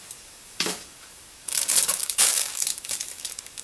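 A clear plastic bag of reindeer moss crinkling as it is picked up and handled, a run of rustles starting a little under two seconds in.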